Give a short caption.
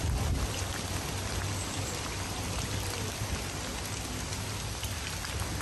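Steady rain falling on a river surface and the foliage along its banks.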